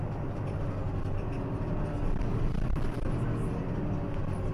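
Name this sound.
bus engine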